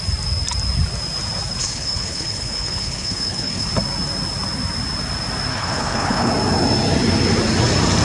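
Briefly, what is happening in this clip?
Outdoor ambience under trees.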